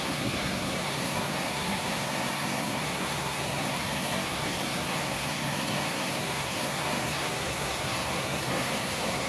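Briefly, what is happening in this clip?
Large band sawmill running while sawing a suar wood log: a steady machine hum under a hiss from the blade.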